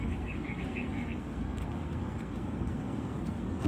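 A bird gives a quick run of about five short high chirps in the first second and a half, over steady low background noise. A single sharp knock comes near the end.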